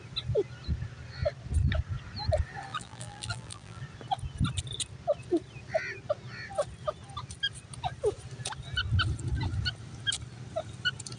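Grey francolin foraging, giving many soft, short call notes, with faint scattered clicks and a low rumble at times.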